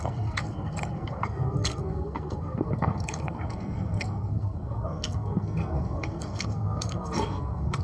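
Close-miked chewing of rice and fish curry, with many sharp, wet mouth clicks and smacks, and fingers squishing curry-soaked rice on the plate.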